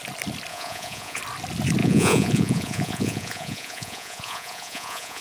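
Plastic MRE food pouch being handled and rustled, with a louder stretch of crinkling about two seconds in and a few faint clicks.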